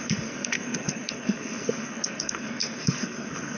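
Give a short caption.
Typing on a computer keyboard: an irregular run of light key clicks as a password is typed in, over a faint steady high-pitched whine.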